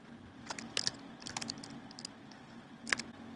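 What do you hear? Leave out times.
Typing on a computer keyboard.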